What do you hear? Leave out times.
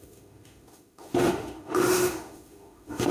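A perforated steel spoon stirring and scraping a moist flour dough around a stainless steel mixing bowl. It starts quiet.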